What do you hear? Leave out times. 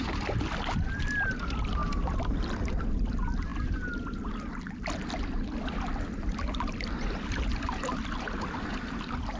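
Water lapping against a fishing kayak's hull, with small knocks from rod and gear handling and wind on the microphone.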